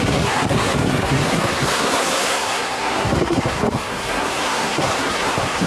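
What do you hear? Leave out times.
Ocean surf breaking on a sandy beach, a continuous wash of waves, with wind buffeting the microphone.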